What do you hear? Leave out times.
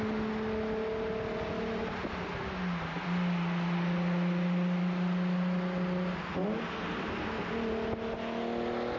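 2008 Nissan 350Z Nismo's 3.5-litre V6 being driven hard: over steady road noise.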